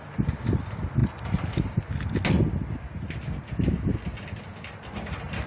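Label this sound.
tool handling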